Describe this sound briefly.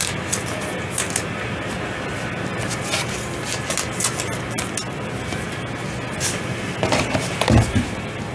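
Trading card packs being handled and opened.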